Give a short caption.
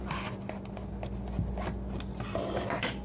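Clear plastic packaging crackling and rustling in bursts as a figurine is worked out of it.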